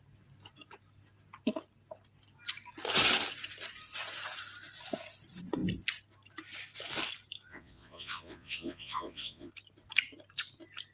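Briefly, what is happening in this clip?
Close-up chewing and crunching of ice coated in matcha powder, many small crisp crunches scattered throughout.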